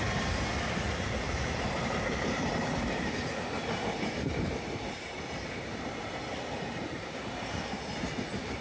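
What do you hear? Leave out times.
Freight train container wagons, hauled by an EF210 electric locomotive, rolling past with a steady rattle and clatter of wheels on the rails.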